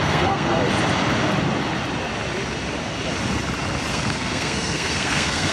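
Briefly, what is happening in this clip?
Airbus A380-841's four Rolls-Royce Trent 970 turbofans running as the airliner rolls along the runway.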